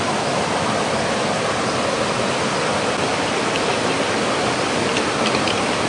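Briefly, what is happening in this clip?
Steady rushing of a stream flowing over rocks, an even hiss with no breaks.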